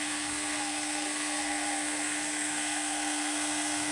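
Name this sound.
wood lathe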